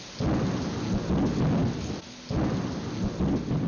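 Loud thunder rumbling over heavy rain, swelling in two long surges with a short dip between, then cutting off suddenly near the end.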